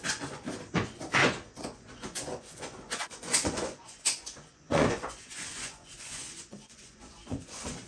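Scissors snipping through cardboard and the cardboard rustling as it is handled, in a run of short crisp strokes, with two sharp knocks, the loudest about one and a half seconds in and another about five seconds in.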